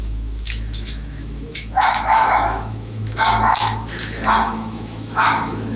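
A dog barking about four times, roughly once a second, starting about one and a half seconds in. Before the barks come a few light clicks of small metal reel parts being handled.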